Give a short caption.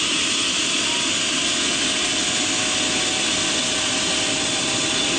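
A Eurocopter EC120B Colibri's Arrius turboshaft engine and rotors running on the ground before lift-off. A steady turbine whine sits over a rushing noise.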